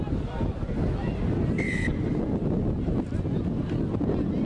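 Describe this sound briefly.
Wind buffeting the microphone.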